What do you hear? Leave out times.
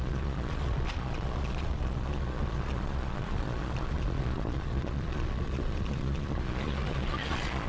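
Wind buffeting the microphone of a camera moving along on a bicycle.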